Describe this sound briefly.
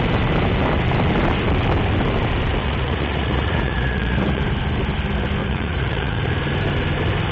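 Motorcycle engine running at speed through corners, heard onboard under heavy wind rush over the microphone; its pitch shifts up and down with the throttle.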